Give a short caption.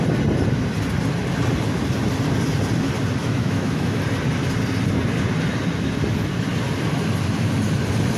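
BR 232 'Ludmiła' diesel locomotive approaching.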